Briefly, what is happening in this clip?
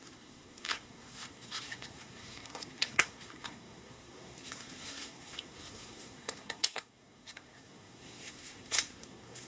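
A coffee-cup lid clicking, tapping and scraping on a vinyl tile floor as a cat bats at it.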